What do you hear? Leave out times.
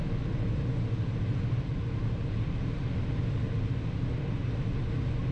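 Combine harvester running steadily while shelling corn: a constant low drone with a steady hum above it.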